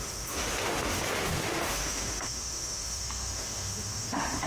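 Insects chirring in a steady, high-pitched drone, with a burst of rustling near the start and a few light knocks later on.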